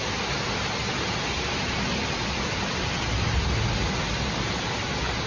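Heavy rain pouring down steadily, a dense even hiss, with a brief low bump about two-thirds of the way through.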